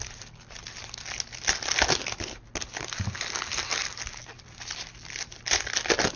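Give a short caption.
Foil wrappers of Panini Unparalleled football card packs crinkling in irregular bursts as packs are handled and ripped open, with a steady low hum underneath.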